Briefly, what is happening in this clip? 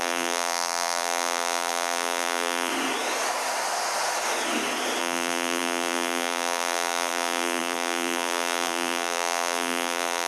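Steady, loud rushing noise inside the cockpit of a Canadian Forces CT-114 Tutor jet in flight: its single turbojet engine and the airflow over the canopy, with a faint steady hum beneath it and no break.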